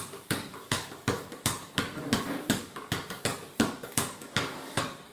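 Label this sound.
basketball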